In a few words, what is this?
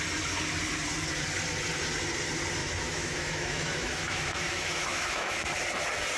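draining water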